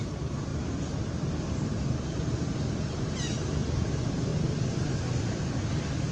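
Steady outdoor rumble and hiss, like wind on the microphone, with a couple of faint, brief, high falling chirps, one near the start and one about three seconds in.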